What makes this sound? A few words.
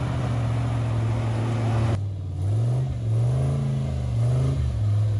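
car engine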